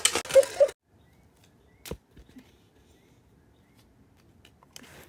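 A plastic toy car tumbling over on concrete paving: a loud rattling clatter in the first second that cuts off abruptly, then a single sharp click about two seconds in.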